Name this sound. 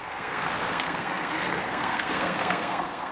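bicycle peloton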